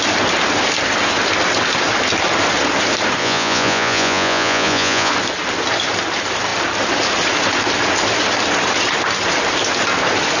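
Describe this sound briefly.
Steady rain falling on concrete paving and an old rusty metal gate: a dense, even hiss made of countless small drop impacts.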